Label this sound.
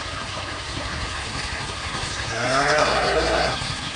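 cow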